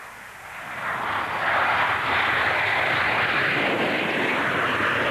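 Jet airliner engines running: a rushing noise that fades in over about two seconds, then holds steady and loud.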